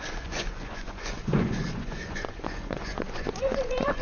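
Footsteps of people running, an uneven patter of quick steps.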